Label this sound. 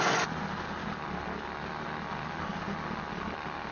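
snowmobile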